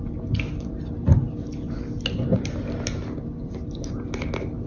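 Mouth sounds of a person tasting hot sauce off a plastic spoon: faint lip smacks and small wet clicks, with a soft knock about a second in and a sharp click about three seconds in.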